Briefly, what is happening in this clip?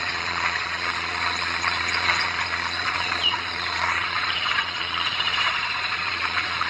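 Steady, dense chorus of calling frogs at the water's edge.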